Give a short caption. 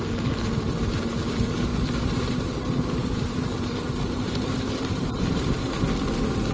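Wind rushing over the microphone of a rider moving along on an electric unicycle.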